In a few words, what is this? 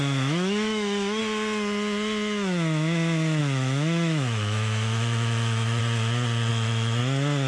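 chainsaw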